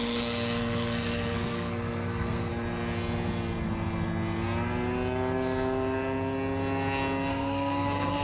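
A 106-inch Hangar 9 Piper Cub radio-control model airplane in flight, its motor and propeller droning steadily. The pitch sags slightly, then rises and holds higher about halfway through.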